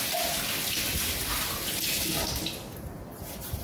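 Palms rubbing and rolling a ball of wheat-flour dough, a soft hissy brushing that fades out near the end.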